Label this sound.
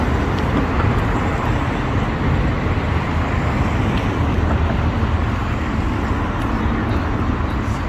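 road traffic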